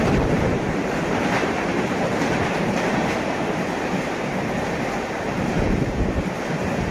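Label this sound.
train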